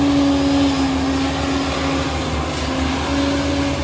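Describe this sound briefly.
Liebherr PR 746 crawler dozer working under load.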